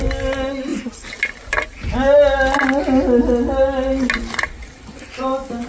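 A metal fork and skewer clink against each other and a plate as grilled kebab meat is pushed off the skewer: a few sharp, separate clinks, the loudest near the middle. A voice is heard in stretches alongside.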